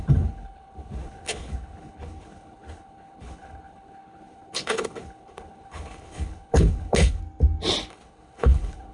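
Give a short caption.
Freshly CNC-cut half-inch birch plywood parts being pulled from the sheet and handled: irregular wooden knocks and clatter, several of them loud.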